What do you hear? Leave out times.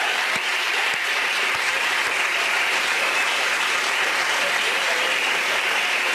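Steady applause from a studio audience.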